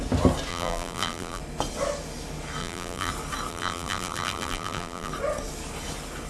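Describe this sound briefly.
Wooden chopsticks stirring dry flour and grated cheese in a ceramic bowl: a soft, scratchy rustling with a few sharp taps against the bowl.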